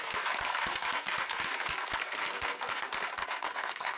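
Audience applauding: many hands clapping in a dense, irregular patter after a speech.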